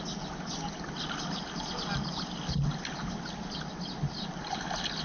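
Shallow water stirring as a person wades and handles a mesh net trap, with one dull knock about two and a half seconds in. Faint high chirping runs throughout.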